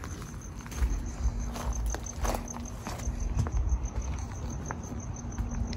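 Cricket chirping at an even rate of several high chirps a second, over a steady low hum and a few faint scuffs.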